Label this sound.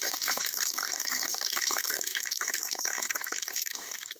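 water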